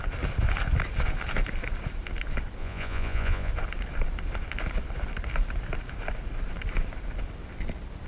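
Harness-mounted action camera jostling on a German Shorthaired Pointer as it runs through long grass and brush: irregular rustling and brushing of leaves and stems against the camera, with dull thumps from its footfalls. The rustling eases off near the end as the dog stops at a blueberry bush.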